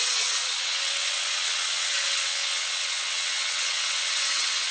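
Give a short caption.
Angle grinder cutting through a computer's sheet-steel case with an abrasive disc.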